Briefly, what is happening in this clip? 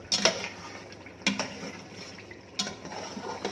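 Wooden spatula stirring and scraping thick chicken karahi masala in a non-stick pot while it is fried down, with several sharp knocks of the spatula against the pot.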